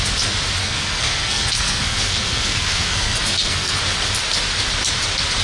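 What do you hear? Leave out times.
Thunderstorm.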